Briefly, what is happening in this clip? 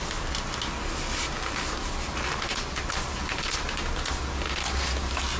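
Handling a puukko's leather and wood sheath with cotton-gloved hands.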